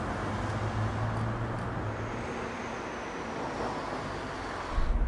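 Road traffic noise: a steady wash of vehicle sound with a faint falling whine in the middle, as of a passing vehicle. A deeper, louder rumble comes in near the end.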